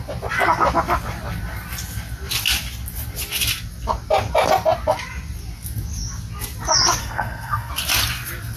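Chickens clucking in short irregular bursts, with a couple of brief high chirps and a few sharp clicks.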